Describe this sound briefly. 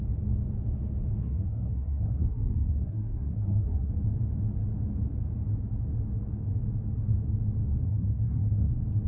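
Car driving along: a steady low rumble of tyre and engine noise.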